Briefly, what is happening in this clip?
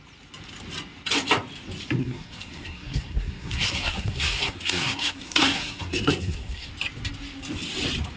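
Irregular knocks and clinks.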